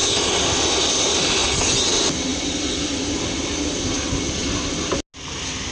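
Steady hissing background noise of a workshop. It becomes quieter about one and a half seconds in and briefly cuts out about four and a half seconds in, then carries on with a faint steady hum.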